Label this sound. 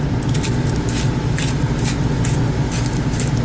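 salt grinder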